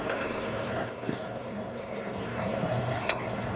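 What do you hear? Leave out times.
Metal spoons clinking and scraping against ceramic plates and bowls while rice is mixed by hand.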